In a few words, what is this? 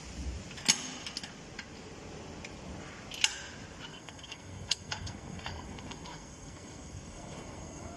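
metal fittings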